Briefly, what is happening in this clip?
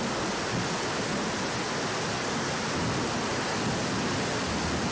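Swollen river floodwater rushing, a steady noisy wash.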